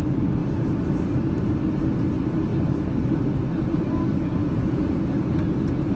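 Steady, low cabin rumble of a Boeing 737-800 in flight: jet engine and airflow noise heard from a seat by the wing inside the passenger cabin.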